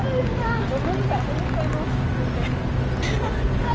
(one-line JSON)
{"title": "Jardin des Plantes, Paris, France - Perruche Souris", "date": "2014-08-18 12:15:00", "description": "Recording of Monk Parakeets singing at Jardin des Plantes.\nPerruche Souris (Myiopsitta monachus)", "latitude": "48.85", "longitude": "2.36", "altitude": "36", "timezone": "Europe/Paris"}